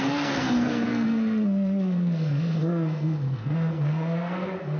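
Rally car passing close at speed, loud at first, its engine note falling steadily as it drives away.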